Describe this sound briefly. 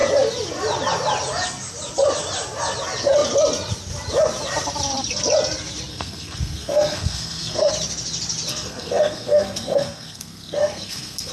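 Backyard chickens clucking.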